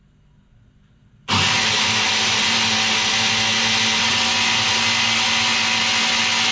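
Electric blender switched on about one and a half seconds in, then running steadily at one speed with a low hum under the whirring, blending a strawberry, banana and yogurt shake.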